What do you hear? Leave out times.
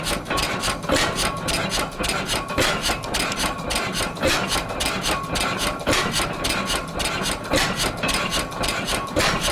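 Circa-1920 Spence-Smith-Kootz oil-field pumping engine running steadily, a rapid even run of mechanical knocks and exhaust beats. It is running well on spark-plug ignition fed by a battery and coil.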